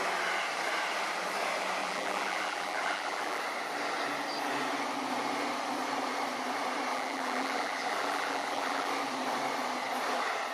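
Electric trains running through a station without stopping: the JR East 651 series limited express and then a JR East E233/E231-type commuter EMU, making a continuous loud rumble of steel wheels on rail. A steady hum joins in about four seconds in, and the noise falls off just before the end.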